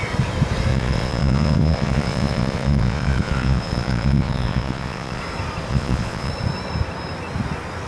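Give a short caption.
Distant octocopter's electric motors and propellers giving a thin, steady high buzz overhead.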